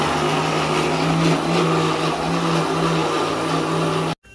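Philips mixer grinder running steadily as it grinds grated coconut with a little water into a thick chutney paste. It cuts off suddenly near the end.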